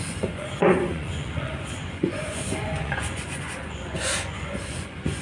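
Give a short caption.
Rolling pin working a piece of mathri dough on an oiled plate.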